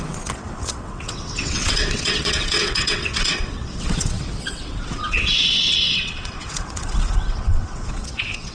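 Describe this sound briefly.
Wild birds calling around a backyard feeder.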